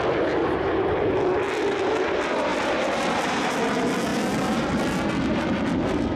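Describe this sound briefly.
Mitsubishi F-2 fighter's single F110 turbofan jet engine running at high power in flight: loud, continuous jet noise of the aircraft flying past.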